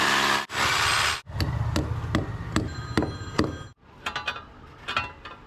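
Velmoc rotary hammer drill boring into a masonry wall in three short bursts, then a hammer striking, a quick series of sharp blows that ring, followed by a few lighter taps.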